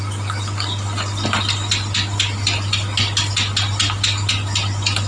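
A cat's paws tapping and clicking against aquarium glass, an irregular quick run of sharp taps that starts about one and a half seconds in. A steady low hum runs underneath.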